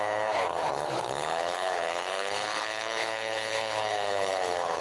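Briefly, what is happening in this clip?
Stihl MS 070 two-stroke chainsaw running, its engine speed swinging up and down again and again.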